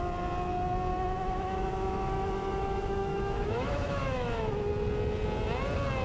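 Kawasaki Ninja ZX-25R's 250 cc inline-four through an SC Project aftermarket exhaust, revved loud while riding. The engine note climbs slowly, then jumps up and falls back twice, about three and a half and five and a half seconds in.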